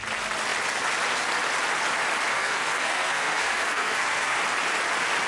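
Concert audience applauding. The applause breaks out as the band's last note dies away and within the first second builds to steady clapping, which holds level.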